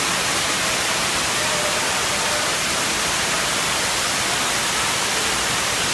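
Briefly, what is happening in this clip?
FlowRider surf simulator's pumped sheet of water rushing up the wave ramp, a steady, loud hiss of water.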